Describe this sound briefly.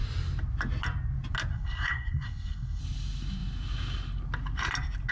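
Steel combination wrench clinking against the threaded transmission cooler line fittings as they are tightened.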